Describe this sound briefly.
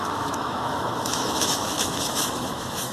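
Dry grass and stalks rustling and crackling as a dog pushes its nose and head through them, in short spells.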